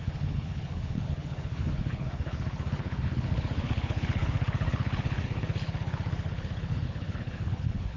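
A small engine running steadily close by: a low rumble with a rapid, even pulse.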